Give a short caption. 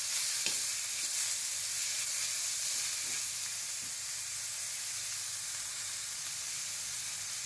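Meat, onion and bok choy sizzling in a hot stainless-steel wok as a metal spatula stirs and scrapes, with a steady hiss.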